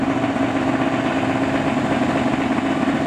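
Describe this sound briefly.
Drag car's engine idling steadily at the starting line, a loud, even note with a fast rough pulse.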